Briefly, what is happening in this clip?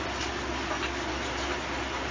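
Antonio Carraro TRX 9900 tractor's diesel engine running steadily under load while its rear rotary tiller churns the soil.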